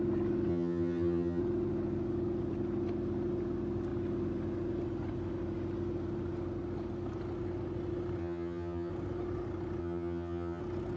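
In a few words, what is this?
boat engine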